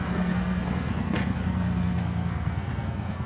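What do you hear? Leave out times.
City street traffic at an intersection: cars and vans passing with engines running and tyre noise.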